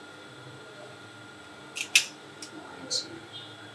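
Scissors snipping into fabric: two quick snips about two seconds in, the second the loudest, then one more about a second later, cutting a notch into the edge of the pocket piece.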